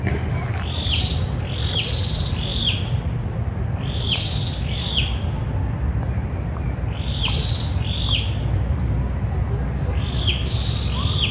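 A bird calling in short falling notes, two or three in quick succession, the groups repeating every few seconds over a steady low background hum.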